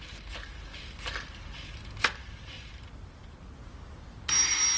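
An office desk telephone starts ringing about four and a half seconds in, a loud steady ring that carries on to the end. Before it there are only a few faint clicks.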